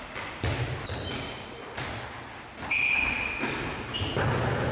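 Indoor football on a gym floor: ball kicks and footfalls thudding, with short high squeaks of shoes on the floor. About three seconds in comes one louder, steady high squeal lasting under a second.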